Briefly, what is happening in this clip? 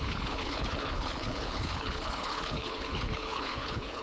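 Wind buffeting the microphone in uneven low gusts, over the steady running noise of a mountain e-bike riding a singletrack trail.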